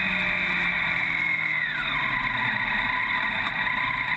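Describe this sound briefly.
Motorcycle engine running with heavy wind rush over the bike-mounted camera.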